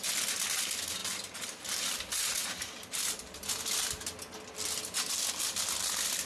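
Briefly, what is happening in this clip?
Aluminium foil crinkling and crackling as it is crumpled and worked by hand, in two long spells.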